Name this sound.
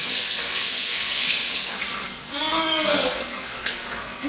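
water tap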